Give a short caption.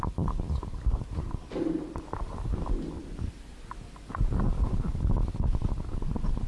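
Handling noise from a handheld microphone.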